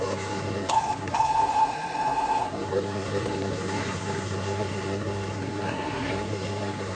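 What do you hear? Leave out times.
Miniature park train running with a steady low drone as the cars roll along.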